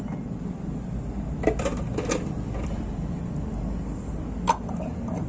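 A few light clicks and taps of kitchen items being handled, a small cluster about one and a half seconds in and one sharp click about four and a half seconds in, over a low steady hum.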